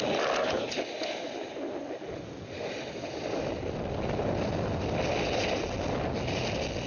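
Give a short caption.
Snowboard carving through snow: a continuous hiss and scrape of the board on the snow, mixed with wind rushing over the microphone. It swells louder several times as the board digs in and sprays snow.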